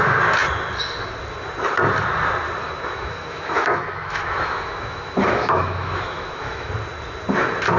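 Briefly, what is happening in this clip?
Squash rally.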